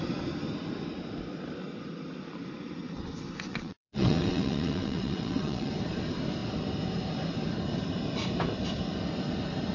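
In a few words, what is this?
rumble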